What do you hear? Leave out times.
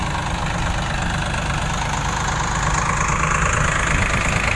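Sonalika tractor's diesel engine running under heavy load as it tows a sand-laden trailer through soft, muddy ground.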